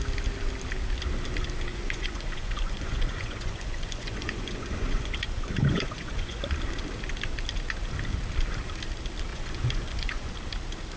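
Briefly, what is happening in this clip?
Underwater ambience heard through a submerged camera: a steady low rumble with scattered faint clicks and crackles.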